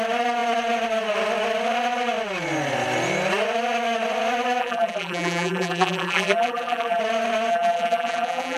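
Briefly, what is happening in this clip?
Racing quadcopter's brushless motors and propellers whining, heard from its onboard GoPro.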